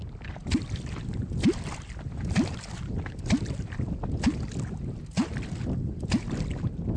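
A catfish kwok struck into the water again and again, about once a second, eight times. Each stroke is a short deep plop that sweeps upward in pitch: the call used to draw wels catfish up from the bottom. A steady low wind rumble runs underneath.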